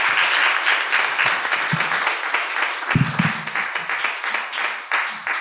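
Audience applauding: dense clapping that tapers slightly, then cuts off suddenly at the end.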